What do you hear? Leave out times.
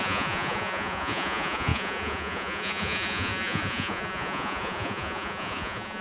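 Ice hockey play close to the goal: a steady rush of skates on the ice and rink noise, with a few sharp knocks of sticks and puck.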